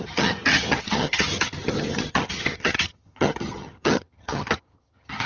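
Hammer blows on a sheet-steel car body panel, straightening the bent piece. The blows come in a quick run of several a second, then slow to single, spaced strikes over the last few seconds.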